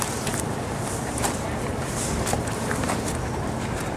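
Footsteps of a person and a dog walking on wood-chip mulch, light irregular crunches over steady outdoor background noise.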